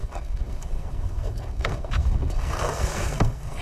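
Wind buffeting the microphone and choppy water slapping a bass boat's hull, with scattered light knocks. A hissing wash of water comes about two and a half seconds in and lasts about a second.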